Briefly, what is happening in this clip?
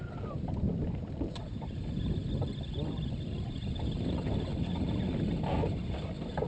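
Low, steady rumble of wind and water around a small open fishing boat on the bay.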